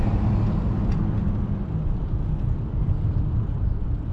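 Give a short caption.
City street traffic heard from a moving bicycle: cars passing.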